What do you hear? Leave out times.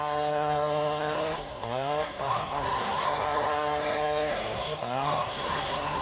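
Stihl 070 two-stroke chainsaw at full throttle, ripping lengthwise along the grain through hard acacia mangium logs. The engine pitch keeps sagging and recovering as the chain bites into the wood.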